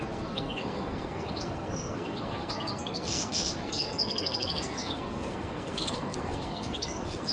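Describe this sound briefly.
Goldfinches twittering: many rapid, high chirps and short trills in repeated bursts throughout, over a faint steady background hiss.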